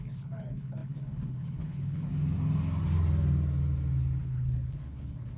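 Traffic heard from inside a car waiting at a red light: a low steady hum, and a vehicle passing close by that swells and fades between about two and five seconds in.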